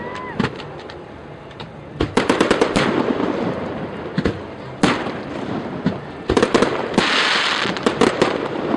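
Fireworks going off in rapid clusters of sharp bangs. Near the two-thirds mark a dense hissing crackle runs for about a second.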